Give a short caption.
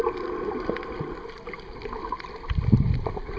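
Muffled water sloshing and gurgling around a camera held underwater.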